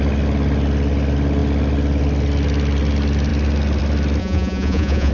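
Light aircraft piston engine running at a steady, unchanging pitch, loud and close.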